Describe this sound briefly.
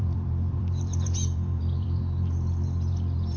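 A small songbird chirping.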